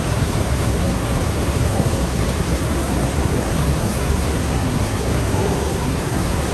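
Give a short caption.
Swollen river in flood rushing past.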